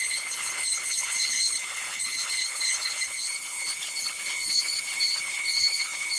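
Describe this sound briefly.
DeWalt trim router spindle on a CNC machine V-carving a pine board: a loud, steady high-pitched whine with small wobbles as the bit cuts.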